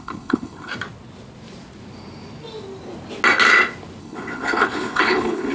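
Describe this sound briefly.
Toy dishes and small metal toy baking pans clattering as they are knocked about, in a few separate bursts with some metallic ringing.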